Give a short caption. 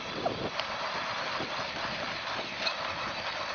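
Cyrusher Ranger electric fat-tyre bike riding along a rough dirt and grass track.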